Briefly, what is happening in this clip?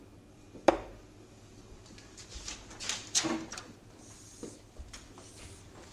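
Steel-tip dart striking a Winmau Blade bristle dartboard: one sharp thud.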